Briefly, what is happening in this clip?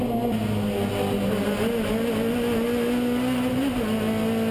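Touring race car engine heard from inside the cockpit at racing speed, its pitch climbing under acceleration and dropping back sharply at each gear change several times.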